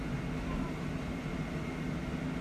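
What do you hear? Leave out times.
Upper-deck interior of a BYD ADL Enviro400EV battery-electric double-decker bus on the move: steady running and road noise with no engine note, and a faint steady high tone throughout.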